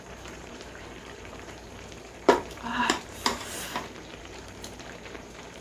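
Eating noises: a sharp click about two and a half seconds in, then about a second and a half of noisy slurping of instant noodles from a hot pot, over a faint steady hiss.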